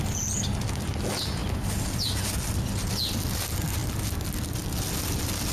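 Plastic bags rustling and crinkling as food is shaken out onto the ground, with a few short, high, falling bird chirps and a steady low rumble underneath.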